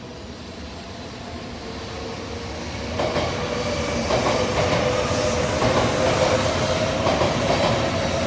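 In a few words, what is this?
train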